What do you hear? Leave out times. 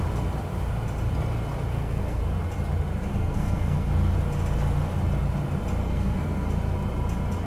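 Challenger OP orbital floor machine running steadily, its motor giving a low hum as it scrubs carpet with a microfiber bonnet.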